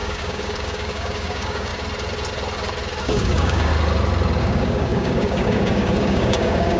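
Little ride-on train's engine idling with a knocking pulse, then running noticeably louder from about three seconds in as the train gets under way.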